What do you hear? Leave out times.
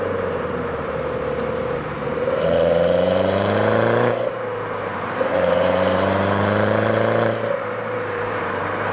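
MINI Roadster's engine pulling hard.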